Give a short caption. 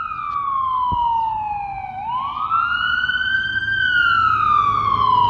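Ambulance siren on a wail.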